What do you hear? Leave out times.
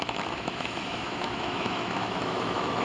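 Steady rain falling, with a dense patter of small drops striking wet surfaces.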